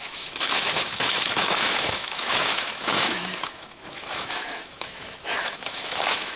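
Dry fallen banana leaves rustling and crackling in several irregular bursts as a person moves about on them and handles bunches of bananas.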